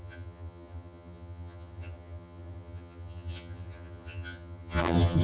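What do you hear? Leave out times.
Small parts of a Hi-capa airsoft pistol being handled during reassembly: a few faint, light clicks.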